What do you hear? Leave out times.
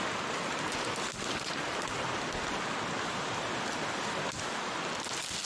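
Branches and leaves rustling and twigs snapping as thick brush is pushed aside by a gloved hand.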